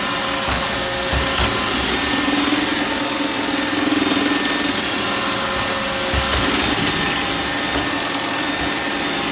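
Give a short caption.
iRobot Roomba 800-series robot vacuum running steadily: a constant motor whine and suction noise as it travels over a tiled floor, with a few brief clicks.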